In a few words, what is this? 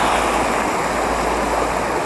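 river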